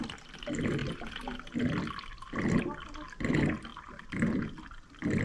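Drinking water being poured into a cup or container, coming in a series of short spurts about one a second.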